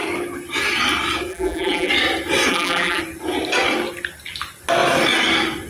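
Steel ladle stirring hot milk with fried dough pieces in a steel kadhai: repeated swishing and scraping strokes through the liquid against the pan. A sudden louder stroke comes about five seconds in.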